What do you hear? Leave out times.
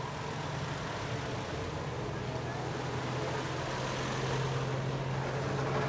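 Street traffic passing close: the engines of a small open-top 4x4 and a motor scooter.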